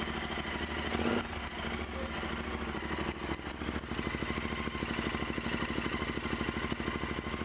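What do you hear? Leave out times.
Royal Enfield Interceptor 650's parallel-twin engine idling through an AEW TE102 stainless steel megaphone exhaust with its dB killer fitted, freshly started. A few short throttle blips lift the note.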